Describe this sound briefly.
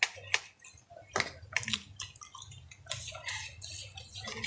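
Close-up wet eating sounds of instant noodles in broth and small meatballs: chewing, smacking and slurping.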